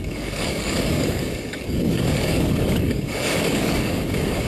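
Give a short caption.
Skis scraping and carving over snow through a run of turns.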